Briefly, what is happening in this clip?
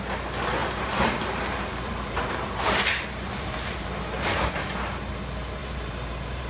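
Hitachi tracked excavator's diesel engine running steadily, with irregular crashes of timber breaking and falling as the wood-frame house is torn down.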